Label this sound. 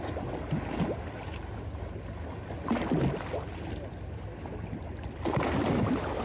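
sea waves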